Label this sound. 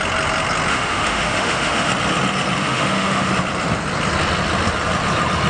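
diesel engine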